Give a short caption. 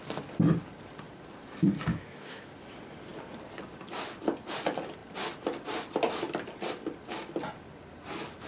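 Hand cleaning of a phenolic radio front panel.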